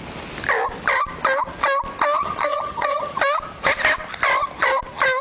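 Turkey call sounding a long run of hen yelps, about a dozen even notes at roughly two and a half a second, loud and close.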